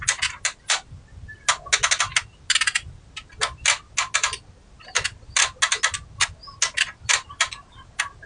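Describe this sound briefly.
Ratchet wrench clicking in short, irregular runs with pauses, as engine bolts are tightened in stages.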